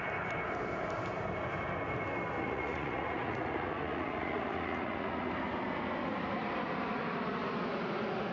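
Airplane passing overhead: a loud, steady engine noise with a faint high whine that slowly drops in pitch.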